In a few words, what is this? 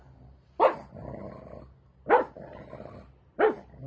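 dog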